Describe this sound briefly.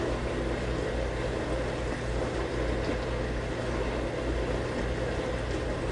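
Steady mechanical hum with a hiss, like a fan or appliance running, with a few faint knocks.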